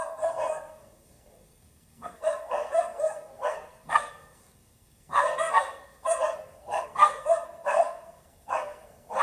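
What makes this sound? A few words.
dog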